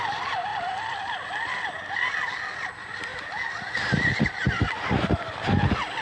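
ECX Barrage Gen2 RC crawler's electric motor and gears whining, the pitch wavering up and down with the throttle as it pushes through snow. A series of low thumps joins in about three and a half seconds in.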